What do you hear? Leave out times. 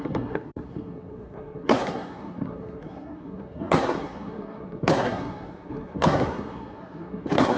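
Aerial fireworks going off: a run of sharp bangs, each trailing off, at irregular intervals.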